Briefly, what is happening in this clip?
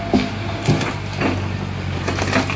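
Kobelco Yutani SK045 mini excavator's diesel engine running steadily while its bucket breaks up trees and brush.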